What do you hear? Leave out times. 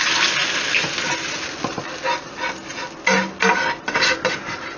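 Prawns sizzling in garlic oil in a non-stick frying pan, stirred with a spatula that scrapes and knocks against the pan now and then.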